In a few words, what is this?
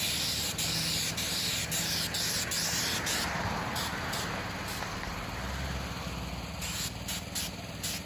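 spray wand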